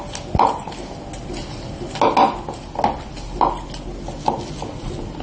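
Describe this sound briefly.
Wheat-flour dough being kneaded by hand in a bowl, oil just worked in.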